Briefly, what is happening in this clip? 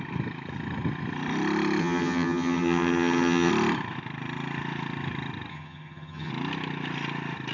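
Keeway 150 cc quad (ATV) engine being ridden off-road, its pitch rising and falling as the throttle is opened and eased off in several bursts of revving.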